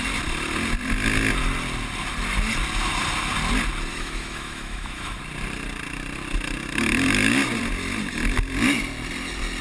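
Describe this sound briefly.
Sport quad (ATV) engine revving up and down while riding a dirt track.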